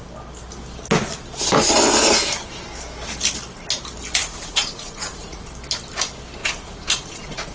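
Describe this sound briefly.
Eating at a table: frequent light clicks of chopsticks against bowls.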